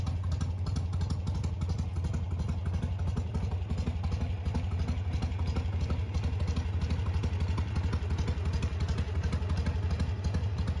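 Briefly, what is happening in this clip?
2004 Harley-Davidson Sportster 883 Custom's air-cooled 45-degree V-twin, with a Stage 1 tune and S&S aftermarket exhausts, idling steadily and loudly with an even, low exhaust pulse.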